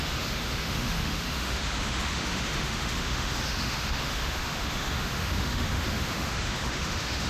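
Wind rumbling on the microphone as outdoor ambience, with a few faint high chirps from birds.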